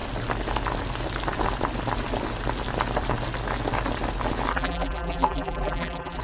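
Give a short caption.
Mussels steaming in white wine in an enamelled pot.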